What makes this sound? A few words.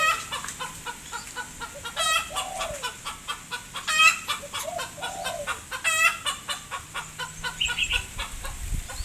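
chicken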